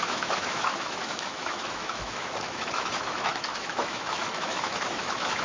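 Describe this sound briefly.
Heavy rain pouring steadily onto the wet road and standing floodwater, rising and falling gently in strength.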